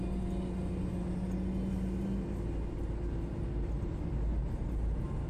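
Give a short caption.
Steady engine and road noise heard inside a moving car's cabin.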